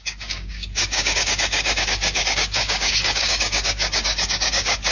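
Fast, even back-and-forth rubbing on the walnut clock body, a scratchy hiss in quick strokes; faint at first, then louder from about a second in.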